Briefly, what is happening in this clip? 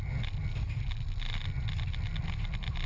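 Škoda Felicia rally car driven hard on a gravel course, heard from inside the cabin: the engine running under load with the rumble and rattle of tyres on loose gravel.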